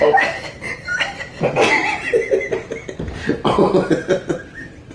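A man and a woman laughing hard in irregular bursts, with a run of quick 'ha-ha' pulses about two-thirds of the way through, trailing off near the end.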